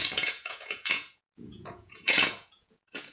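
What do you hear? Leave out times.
Hard plastic clicking and clattering as a K'nex model toaster is handled and a pink plastic plate is slid into its top slot. The clicks come irregularly, one or several at a time.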